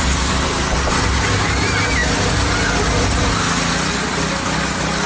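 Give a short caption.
Pressure washer running: a steady motor hum under the loud hiss of its high-pressure water spray.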